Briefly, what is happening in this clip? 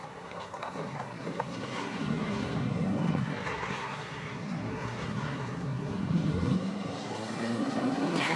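Subaru Impreza's flat-four engine revving hard through a timed run, its pitch repeatedly climbing and dropping, with tyre noise on gravel and tarmac as the car passes.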